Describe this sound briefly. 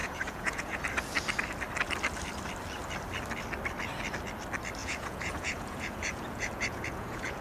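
A flock of mallards quacking.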